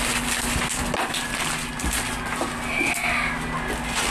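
Plastic parcel wrapping crinkling and crackling as it is handled and cut open with scissors, with a few sharp clicks scattered through.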